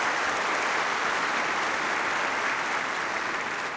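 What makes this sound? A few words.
applause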